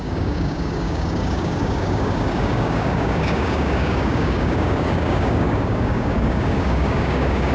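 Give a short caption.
Diesel engine and tyres of a heavy-haul tractor-trailer moving on the road.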